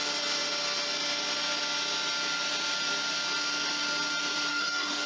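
Planer thicknesser running on its jointer setting, a steady hum with several fixed tones.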